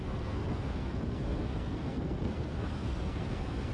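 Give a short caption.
Steady wind noise buffeting the microphone over the low rumble of a moving car's road and engine noise, with no change in level throughout.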